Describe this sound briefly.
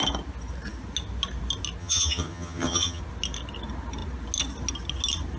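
Wooden lace bobbins clicking and clacking against one another as they are handled and sorted, in irregular light clicks with a few sharper knocks.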